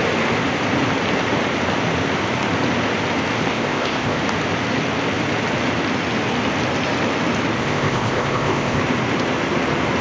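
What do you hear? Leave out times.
Torrential monsoon rain pouring down in a steady, dense hiss.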